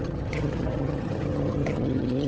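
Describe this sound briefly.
Small engine of an off-road go-kart running under way on a dirt trail, its note shifting a little with the throttle.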